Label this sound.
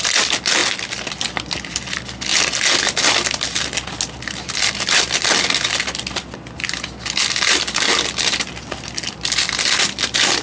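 card pack wrapper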